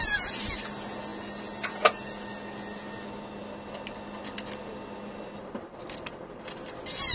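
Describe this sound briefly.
Small split-face wall tiles being pressed and slid into tile adhesive by hand.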